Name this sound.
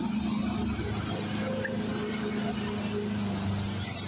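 engine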